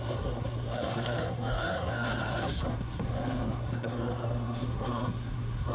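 Axial SCX10 II RC rock crawler with a brushed 550-size motor driving over rocks: electric motor and geared drivetrain whining in uneven spurts as the throttle is worked, tyres scrabbling on the rock. A single sharp knock a little past halfway, as the truck strikes the rock.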